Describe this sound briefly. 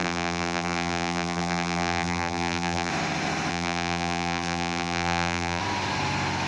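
Deutz-Fahr Agroxtra 6.17 tractor engine running steadily at low revs, its note shifting slightly in pitch a few times.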